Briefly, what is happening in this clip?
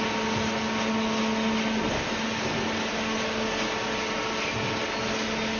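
Hydraulic waste-paper baler running: a steady machine hum with a few held tones over an even hiss.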